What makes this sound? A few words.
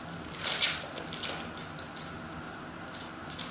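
foil wrapper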